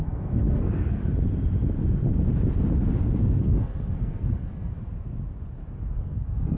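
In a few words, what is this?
wind noise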